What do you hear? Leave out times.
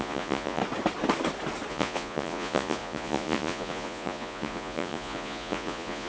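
Suburban electric train running on the rails, heard from inside the carriage.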